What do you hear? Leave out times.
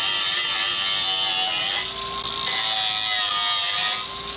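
DeWalt angle grinder with a silicon carbide disc grinding mill scale off a steel beam. It gives a steady high whine over a hissing rush of disc on steel.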